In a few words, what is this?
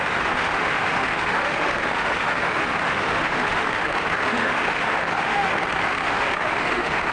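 audience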